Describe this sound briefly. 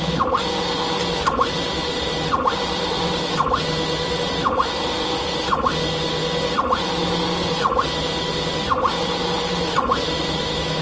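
Stepper motors of a DIY CO2 laser cutter driving the laser head back and forth along its gantry rails in a fast raster scan at feed rate 19000: a steady whine, with a pair of short clicks repeating at an even beat.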